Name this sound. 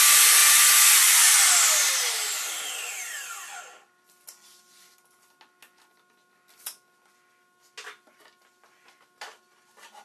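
table saw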